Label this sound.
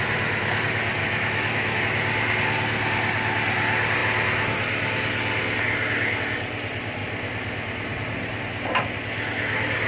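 car engine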